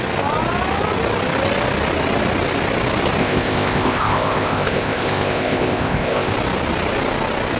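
Steady background noise of road traffic, with faint short rising siren-like tones about half a second in and again around three and a half seconds in.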